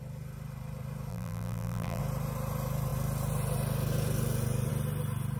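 TrailMaster Storm 200 mini bike's 196cc single-cylinder engine running at a steady speed as the bike rides along the road, getting louder until about four and a half seconds in, then fading slightly. The engine is brand new and not yet broken in.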